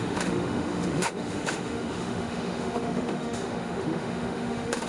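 Replica heritage streetcar standing with its onboard equipment giving a steady hum, broken by a few sharp clicks.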